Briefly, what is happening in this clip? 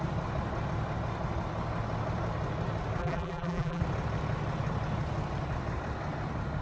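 Diesel truck engine idling steadily, a low, even hum.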